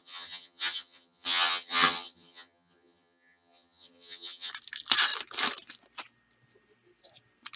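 Trading card pack wrappers being torn open and crinkled by hand, in crackling bouts that are loudest about one and a half seconds in and again around four and a half seconds in.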